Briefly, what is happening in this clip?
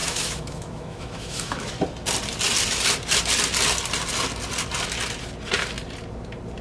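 Plastic record sleeve crinkling and rustling as a vinyl LP is slid into it and the sleeved record is pushed into its cardboard album jacket, in irregular stretches of rustle.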